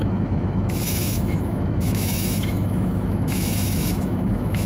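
Flux sizzling under a soldering iron as solder is fed onto circuit-board connector pins to reflow the joints. Soft hissing spells come and go about every second and a half.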